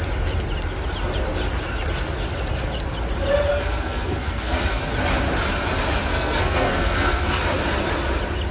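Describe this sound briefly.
Steady low rumble under a light background hiss.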